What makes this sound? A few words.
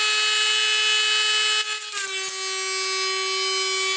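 rotary tool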